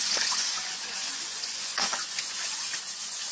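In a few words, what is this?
water splashing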